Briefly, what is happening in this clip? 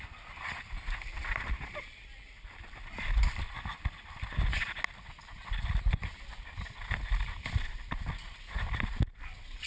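A person crawling through a corrugated plastic pipe: irregular scuffs, scrapes and knocks of body and camera against the ribbed walls.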